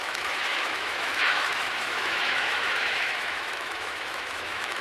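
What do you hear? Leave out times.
Steady crackling patter of heavy rain.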